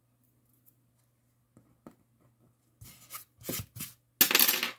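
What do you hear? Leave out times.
Close-up scratching and rubbing of hand work on a small loudspeaker, with scattered small clicks.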